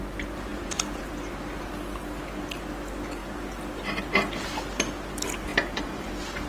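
A metal spoon clicking and scraping against a small ceramic dessert cup as a soft dessert is scooped out, with a few sharp clicks about a second in and again between four and six seconds in. Quiet chewing sounds over a faint steady hum.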